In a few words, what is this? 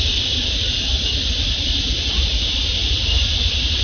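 insects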